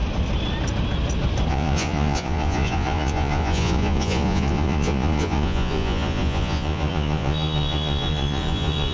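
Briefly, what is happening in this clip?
Engine of a motorised sugarcane juice cart running steadily.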